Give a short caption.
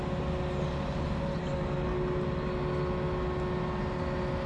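Diesel engine of a compact earthmoving machine running steadily, a constant rumble with a steady tone and a few light knocks from the machine at work.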